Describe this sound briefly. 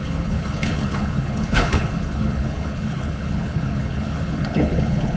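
Frozen fries deep-frying in hot oil on a gas stove, a steady sizzle.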